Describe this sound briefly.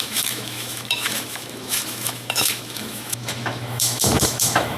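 Food preparation on a wooden cutting board: a chef's knife chopping red onion in a run of sharp knocks, with scraping and clinks of a bowl and utensils, over a steady low hum.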